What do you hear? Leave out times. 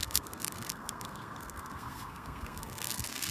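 A Doberman puppy mouthing and tugging at a fabric toy on grass.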